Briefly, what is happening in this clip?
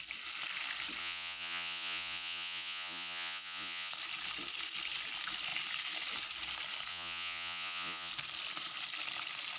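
Mackerel pieces sizzling steadily as they fry in hot oil in a pan, with light taps and scrapes of a wooden spatula turning them.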